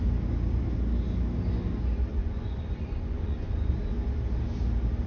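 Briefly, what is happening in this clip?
Iveco bus engine running under way, heard from inside the driver's cab as a steady low drone.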